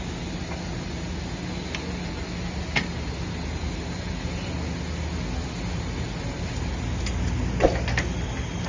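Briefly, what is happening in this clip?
A steady low machine hum, with a few sharp metallic clicks and knocks from spanner and pipe-wrench work on the air compressor pump's head and pipe fittings.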